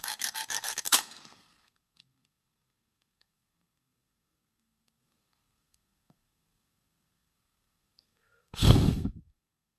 Sound effects > Objects / House appliances
Match Strike on Box – Lo-fi Sound
This snippet captures the abrasive sound of a match being struck against its box, recorded with an older mobile phone. The lo-fi quality adds a raw, repetitive scratch that creates a sharp, unpleasant texture, followed by a quick puff as the match is extinguished. Perfect for adding an irritating, tactile element to your projects.